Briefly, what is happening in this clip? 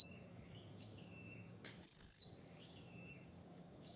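Blue-crowned hanging parrot (serindit) calling.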